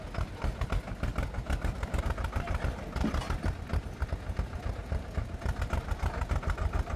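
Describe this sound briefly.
Sonalika compact tractor's diesel engine running with a rapid, steady chugging as the tractor crawls over rough, sloping ground.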